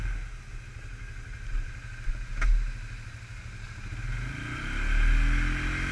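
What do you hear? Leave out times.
Polaris 335 ATV's single-cylinder four-stroke engine running under way, its pitch rising and falling as the throttle is opened and eased off. There are occasional louder knocks and rattles as the quad rides over rough ground.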